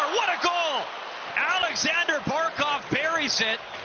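Speech: a hockey broadcast commentator's voice calling the goal, with arena sound under it.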